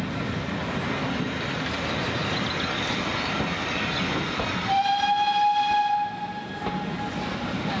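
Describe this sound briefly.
Passenger coaches of a steam-hauled train rolling past at low speed, wheels clattering and rumbling over the rails as the train pulls out.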